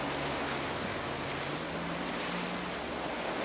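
Steady rush of wind and breaking sea around a small Mini-class racing yacht sailing fast through rough waves, with a faint low hum that rises slowly in pitch.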